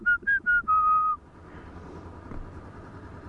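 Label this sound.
whistling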